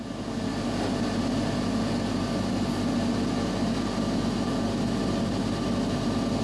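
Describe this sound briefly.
Steady hum of electric motor-driven processing machinery running, a low hum with several steady tones above it.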